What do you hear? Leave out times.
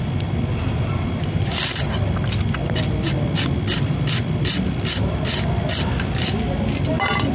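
Onions being finely chopped.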